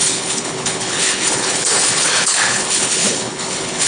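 Soft rustling of bathroom tissue as a loaded oil-paint brush is wiped clean in a clump of it, with two brief scratchy swipes about half a second apart near the middle, over a faint steady hum.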